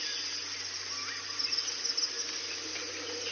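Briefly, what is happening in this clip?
Tropical rainforest ambience: insects trilling steadily in repeated high-pitched pulses.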